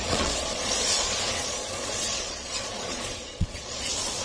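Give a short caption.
Wet onion-tomato masala paste sizzling in hot oil with frying potatoes and peas in a stainless steel pot, stirred and scraped with a silicone spatula.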